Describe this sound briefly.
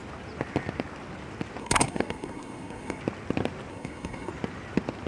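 Rain falling steadily onto standing floodwater, a constant hiss full of small pattering drops.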